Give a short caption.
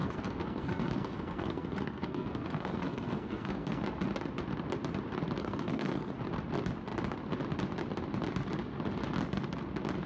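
Aerial fireworks shells bursting in a dense, continuous barrage: rapid overlapping bangs and pops over a steady low rumble, with no pause.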